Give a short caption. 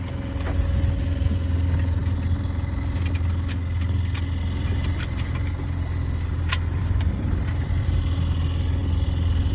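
Small outboard motor on a Compac 16 sailboat running steadily under way, a constant low hum.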